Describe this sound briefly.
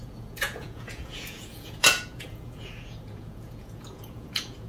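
Scattered light clicks and clinks of cutlery against ceramic dinner plates as people eat.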